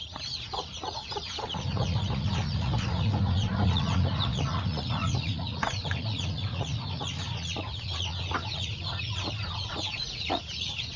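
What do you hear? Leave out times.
Newly hatched chicks peeping continuously, many rapid high cheeps overlapping.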